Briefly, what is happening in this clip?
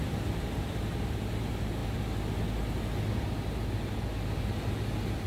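A Cessna 172's piston engine and propeller running steadily, heard from inside the cabin as a constant loud drone.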